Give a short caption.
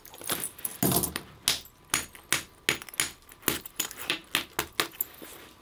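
Flint knapping: an antler hammer striking the edge of a flint tranchet adze blank, giving sharp, irregular clicks as flakes come off while the underside is flattened. Between the strikes come several short stretches of scraping as the edge is rubbed with a stone.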